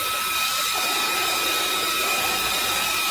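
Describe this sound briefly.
Steady rushing whine of a jet aircraft's turbine running on the flight line, with thin high steady tones.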